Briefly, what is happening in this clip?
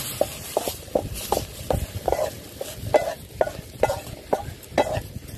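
Slotted wooden spatula stirring shallots, tomatoes and ground spices frying in oil in a metal pan, with irregular knocks and scrapes against the pan over a faint sizzle.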